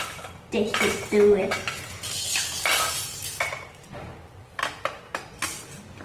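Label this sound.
plastic toy pieces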